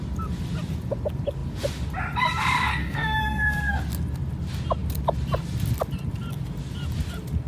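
A rooster crows once, about two seconds in, a rough opening that settles into a long held note before dropping off. Short chicken clucks come before and after it.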